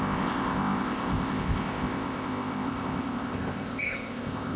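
Electric tram running along the track, heard from inside: a steady rumble of wheels on rails under a low hum, with a brief high squeal about three and a half seconds in.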